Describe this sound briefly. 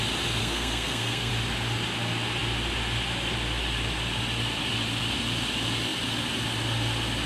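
Diesel engines of an Avanti West Coast multiple-unit train running with a steady low hum as the train moves slowly past.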